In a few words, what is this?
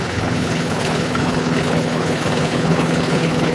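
lawn mower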